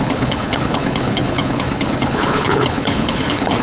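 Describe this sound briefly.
Homemade tin-can Stirling engine running steadily.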